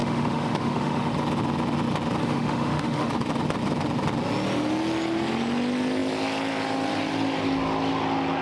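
Two drag-racing cars' engines held at the starting line, then launching about four seconds in, their pitch rising as they accelerate away down the strip.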